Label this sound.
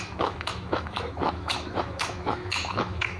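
chewing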